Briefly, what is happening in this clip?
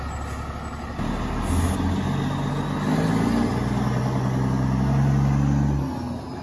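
Semi truck's diesel engine running loud as the tractor drives off and accelerates, the engine note stepping up and down.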